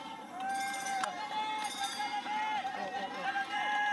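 Voices at the trackside shouting a string of long, drawn-out calls one after another, with a sharp click about a second in.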